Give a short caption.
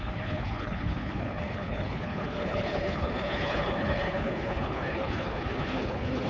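Airbus A320-family jet airliner on final approach, its engines giving a steady rumble with a held whine that slowly falls in pitch as the aircraft nears.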